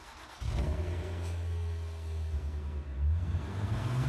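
A BMW car's engine starting: about half a second of cranking, then it catches and runs loudly with a steady low note inside a concrete parking garage. Near the end the pitch rises as the engine revs.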